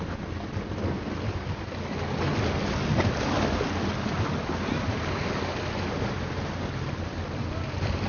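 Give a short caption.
Small sea waves washing and splashing against rocks at the water's edge, with wind buffeting the microphone.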